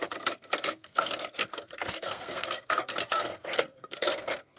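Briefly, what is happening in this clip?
Glass bottles and metal cans clinking and rattling against each other in a plastic bucket as a hand rummages through them, in a rapid, irregular clatter with short rings.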